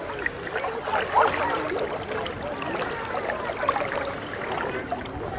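Small waves lapping and splashing close to the microphone on a choppy lake, a continuous irregular watery churn.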